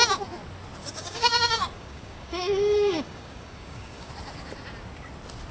Lukezi, Grobnik, goats and lambs
Goats and lambs, river in background..
6 June 2010, ~19:00